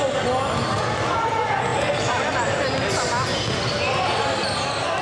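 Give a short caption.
Basketball game in a gym: crowd voices and shouts echoing in the hall, with a ball bouncing on the court.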